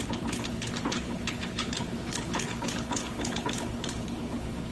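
Hand ratchet clicking in quick runs of short, sharp ticks as it tightens the nuts of a copper cable ground kit.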